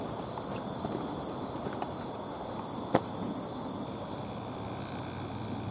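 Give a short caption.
Steady, high-pitched chorus of insects trilling in the summer woods.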